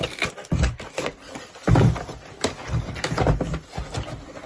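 Cardboard packaging being handled and opened by hand, with irregular rustles, scrapes and knocks and a louder thump about two seconds in.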